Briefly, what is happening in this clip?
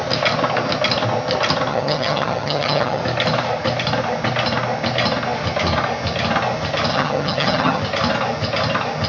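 Homemade Stirling engine with a walking beam, Scotch yoke and ball bearings running steadily, its linkage giving off an even, rapid mechanical clicking.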